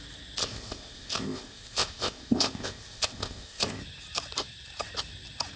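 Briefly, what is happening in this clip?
Large kitchen knife chopping green herb leaves on a wooden chopping board.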